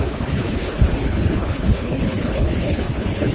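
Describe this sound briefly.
Wind rushing and buffeting against the microphone: a steady rushing noise with an uneven low rumble.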